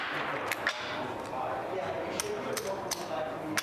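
Casino chips clicking as they are counted out and set down in stacks on a felt blackjack table: a handful of sharp, separate clicks.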